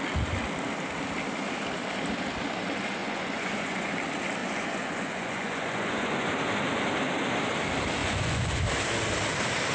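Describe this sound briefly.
Rushing water of a waterfall.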